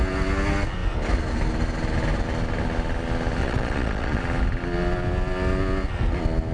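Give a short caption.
Yamaha RX-King's two-stroke single-cylinder engine heard from the rider's seat, accelerating: its note climbs in pitch and drops at each of several gear changes.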